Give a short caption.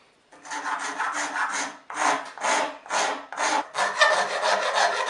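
A wooden hammer handle is briefly scraped as it spins on a wood lathe.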